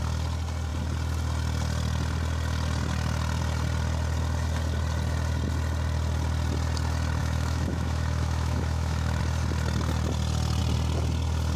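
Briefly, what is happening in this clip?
Hattat A60 tractor's diesel engine running steadily under load as it pulls a mounted disc plough through hard ground that has gone unploughed for years.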